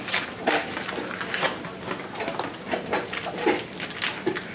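Scattered light clicks and knocks of kitchen containers, dishes and utensils being handled on a counter.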